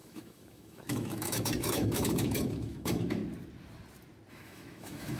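A metal bar gate and its ground bolt being handled: about half a second in, a loud clattering rattle runs for about two seconds and ends in a sharp metal knock, followed by quieter scraping at the bolt.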